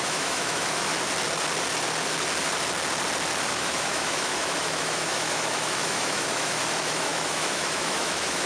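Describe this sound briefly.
The four Merlin V12 engines of an Avro Lancaster bomber running steadily together on the ground, propellers turning, holding a constant speed with no rev-up.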